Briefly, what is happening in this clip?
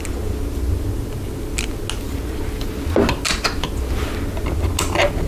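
Plastic LEGO plates being handled and pressed together: quiet, irregular clicks and taps, with a dozen or so sharper snaps spread through.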